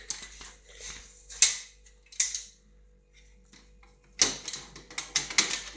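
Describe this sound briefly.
A walnut in its shell clacking and skittering on a ceramic tile floor as kittens bat it, with their paws scrabbling on the tiles.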